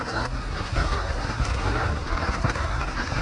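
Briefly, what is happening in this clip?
Mountain bike descending a rough trail at speed: tyres running over dirt and rock, with constant knocks and rattles from the bike, and wind noise on the microphone.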